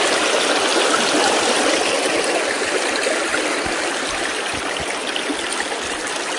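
Shallow creek rushing over a rocky bed: a steady rush of water that grows a little fainter, with one sharp click near the end.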